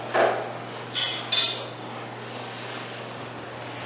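Thin Bible pages being leafed through on a lectern. A soft knock comes about half a second in, then two crisp page flicks around one and a half seconds in.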